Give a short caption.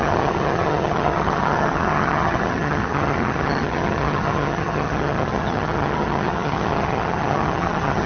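Steady drone of a passing lake freighter's diesel engines, with several held tones over a rumble.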